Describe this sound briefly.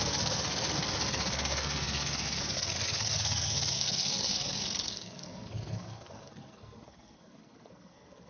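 High-pressure water jets of a touchless automatic car wash blasting the car, heard from inside the cabin as a loud, hissing rush over a low rumble.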